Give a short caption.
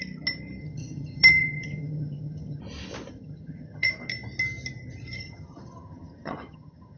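Metal spoon stirring coffee in a ceramic mug, clinking against the mug at irregular intervals.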